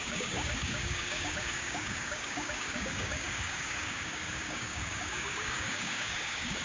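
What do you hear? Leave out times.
Steady roar of the Steinsdalsfossen waterfall and its rocky river.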